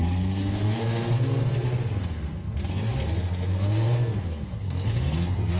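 Off-road 4x4's engine revving up and down several times as it is stuck in deep mud, its tyres spinning in the mud.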